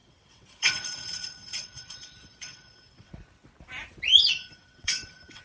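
Parrot calling: a few sharp, shrill, ringing squawks starting about a second in, and one loud whistle that rises and falls about four seconds in.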